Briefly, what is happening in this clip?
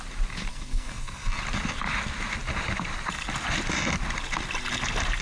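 A small hooked barracuda thrashing and splashing at the water's surface beside a plastic kayak.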